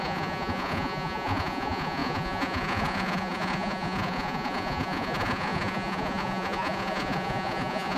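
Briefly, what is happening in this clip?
Narrow-gauge diesel locomotive's engine running steadily at low revs, close by.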